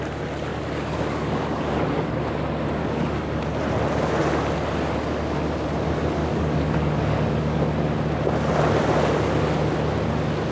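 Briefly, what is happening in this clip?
Powerboat engines running with a steady low drone over waves washing and wind buffeting the microphone.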